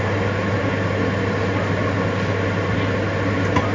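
Steady low hum of a running kitchen appliance or fan, with one faint click near the end.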